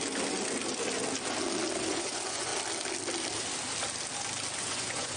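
Heavy rain pouring down, with a vintage Vespa scooter's small two-stroke engine running steadily underneath.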